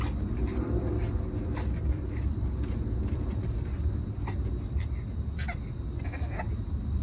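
A bulldog puppy's claws tap and scrape on a wooden deck step as it scrambles to climb up, heard as scattered light clicks. Behind them run a steady outdoor noise and a constant high-pitched whine.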